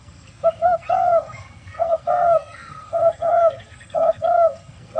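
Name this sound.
dove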